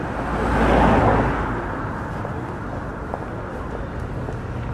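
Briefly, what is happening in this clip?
Road traffic: a vehicle passes.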